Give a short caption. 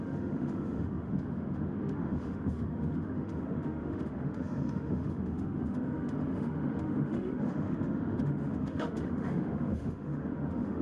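Steady road and engine noise inside a moving car's cabin, a low rumble with no sudden events.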